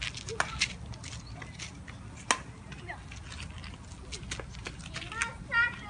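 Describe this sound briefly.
Children calling out and chattering while playing, with a few sharp, isolated clicks of badminton racquets hitting a shuttlecock between the bursts of voices.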